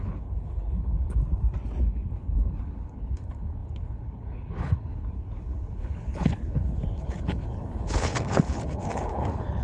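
Wind noise on a phone microphone, with footsteps on pavement and scattered clicks and knocks from the phone being handled. A louder stretch of handling noise comes about eight seconds in.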